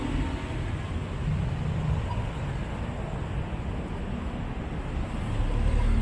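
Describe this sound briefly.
Steady road traffic on a busy city street, cars and motorcycles running past.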